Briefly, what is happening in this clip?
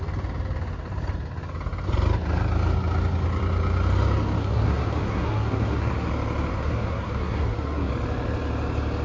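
Sonalika DI 50 three-cylinder diesel tractor engine running steadily.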